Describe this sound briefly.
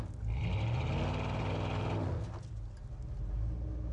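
Willys Jeep engine revving hard in two surges under load on a dirt hill climb.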